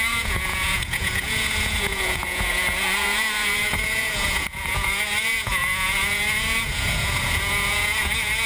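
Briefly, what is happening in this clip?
Onboard sound of a shifter kart's TM K9c 125cc two-stroke engine running at racing speed through the gears.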